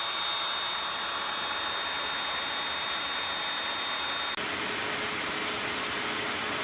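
Modified belt sander running at reduced speed with a rope held against its sanding belt, the belt wearing through the rope's sheath, with a steady high whine. About four seconds in it changes to an electric drill spinning an abrasive disc against a rope, which cuts off abruptly near the end.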